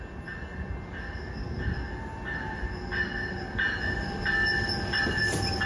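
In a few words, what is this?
train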